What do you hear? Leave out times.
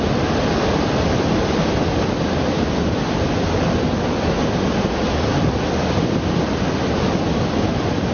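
MSC Orchestra's bow thrusters running at full load, churning the water beside the pier into a steady, deep rushing of turbulent water as the ship is pushed sideways off the quay.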